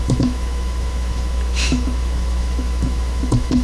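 A few sharp computer-mouse clicks, a pair about a third of a second in and another pair near the end, made while scrolling a document, over a steady low hum.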